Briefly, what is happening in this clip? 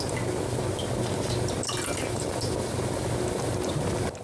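Thick cheese soup simmering in a pot: faint bubbling and plopping over a low steady hum.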